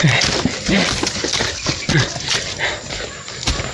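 Footsteps going down concrete steps, irregular knocks with a walking stick tapping the ground, and a few short low vocal sounds from the walkers that fall in pitch.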